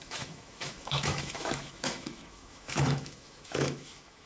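Plastic acrylic paint tubes being picked up and set down on a work table: about five short knocks and thunks, the loudest two a little after the middle.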